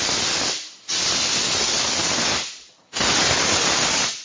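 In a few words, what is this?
spray gun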